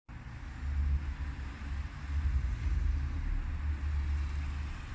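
Peugeot 107's small three-cylinder petrol engine running as the car drives up and pulls in, a steady low rumble that grows a little louder about one and a half seconds in.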